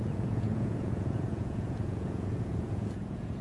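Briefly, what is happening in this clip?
Steady low rumble of an idling vehicle engine.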